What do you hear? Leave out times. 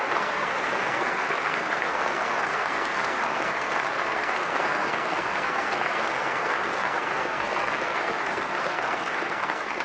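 Large crowd applauding steadily.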